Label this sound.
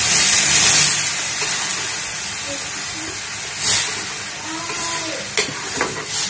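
sizzling pan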